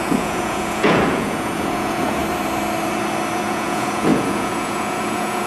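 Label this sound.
plate bending roll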